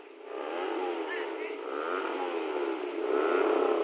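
Motor vehicle engines revving, their pitch rising and falling repeatedly, loudest near the end.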